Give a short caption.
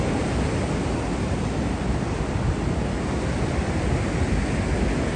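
Ocean surf breaking on a sandy beach: a steady rushing noise without separate crashes standing out.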